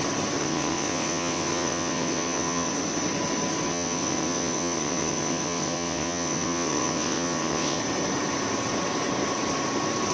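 Twin-screw snack extruder line running: a steady machine noise with two constant whining tones, one middling and one high.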